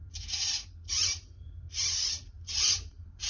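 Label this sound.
steering servo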